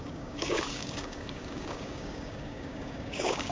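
A hooked northern pike splashing in shallow water at the bank, two short splashes about three seconds apart over a steady background of water noise.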